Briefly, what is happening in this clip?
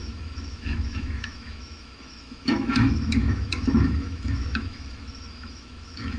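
Clicks, knocks and scraping as an upper-receiver vise block holding a .300 Blackout round is handled and clamped up in a steel bench vise, in several bouts of work. A steady pulsing chirp of crickets runs underneath.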